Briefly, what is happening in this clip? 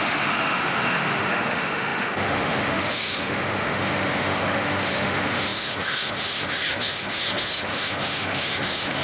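Toyota Landcruiser turbo diesel engine in a Galion grader idling steadily.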